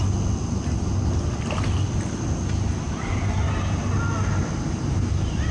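Outdoor pond-side ambience at dusk: a steady low rumble, a continuous high-pitched insect drone, and a few short faint bird chirps.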